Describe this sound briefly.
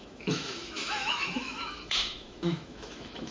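Handling noise: plastic water bottles crinkling and clicking as two people drink from them, in a run of short sharp clicks.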